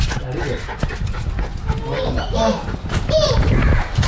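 A dog moving about with an action camera strapped to its back: the harness rubs and knocks against the camera's microphone, making a steady low rumble with many small knocks.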